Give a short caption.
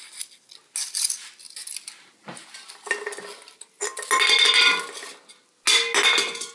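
Kitchenware clattering and clinking on a stovetop, likely aluminium soda cans and a wooden-framed drying screen being moved. There are scattered light knocks.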